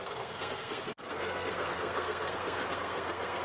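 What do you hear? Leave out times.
Power tiller's single-cylinder diesel engine running with a steady, fast knocking beat.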